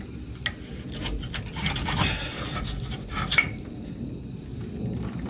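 Metal clicks and scraping as a rear brake caliper on a 2008 Ford F250 is worked free by hand and lifted off the rotor.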